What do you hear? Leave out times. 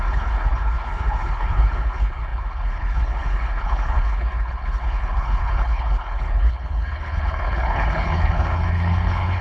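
2008 Yamaha YZF-R1's inline-four engine running at steady cruising speed, heard from the bike itself with heavy wind rumble on the microphone.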